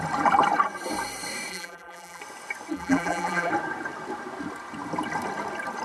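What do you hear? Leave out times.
Underwater sound of a scuba diver breathing through a regulator.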